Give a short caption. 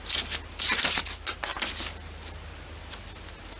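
Handling noise from a clear plastic camera housing on a clamp mount and paper leaflets.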